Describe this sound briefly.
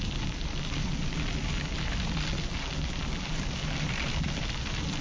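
Bicycle tyres rolling over a gravel trail.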